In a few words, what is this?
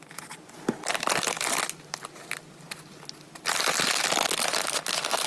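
packaging bag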